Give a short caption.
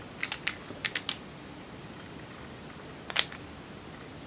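A run of small sharp clicks as a glass nail polish bottle is opened and its cap and brush knock against the bottle.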